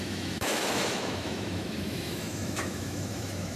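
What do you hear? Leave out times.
Aerial firework shells bursting in the sky.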